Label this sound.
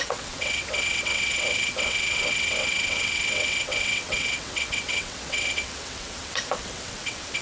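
radio transmitter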